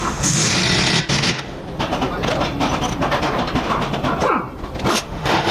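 Hand ratchet clicking in short runs as a socket on an extension turns the nut on a sway bar end link's ball stud, with scrapes and light metal knocks from the tool.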